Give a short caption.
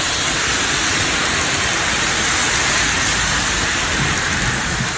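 Heavy rain pouring down on a street in a steady hiss.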